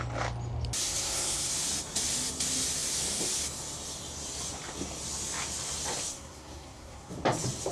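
Compressed-air paint spray gun hissing as paint is sprayed onto a masked truck cab, starting about half a second in and easing and picking up again a few times.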